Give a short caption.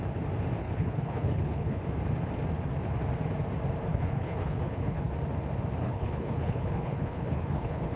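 Steady road and tyre noise of a car driving at highway speed, heard inside the cabin.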